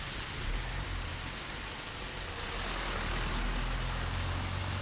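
Minibus engine running low and steady as the bus drives past, with the hiss of tyres on a wet road.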